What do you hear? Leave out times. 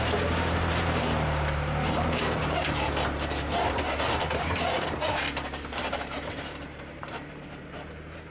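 Jeep Wrangler driving slowly on a dirt forest trail.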